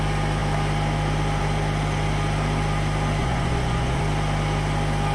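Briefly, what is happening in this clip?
Kubota compact tractor's diesel engine running steadily at constant speed, with a steady whine above it.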